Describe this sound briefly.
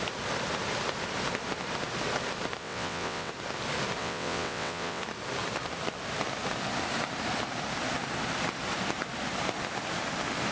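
A stream in full flood: muddy water rushing and pouring over a small weir in a steady, loud rush, with rain falling.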